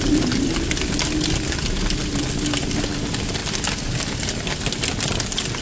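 Wood campfire crackling, with sharp irregular pops and snaps over a low steady rumble.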